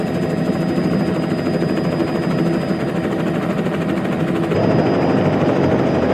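Steady helicopter rotor and engine noise with wind. The sound shifts abruptly about four and a half seconds in.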